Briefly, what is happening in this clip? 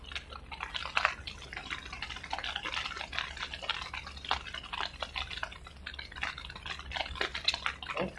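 Irregular patter of water drips and small splashes, with a faint steady low rumble underneath.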